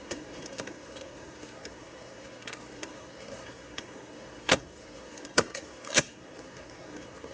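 Leather shift boot and its console trim being worked down around the shifter: light rustling and small clicks, then three loud sharp clacks about a second apart near the middle.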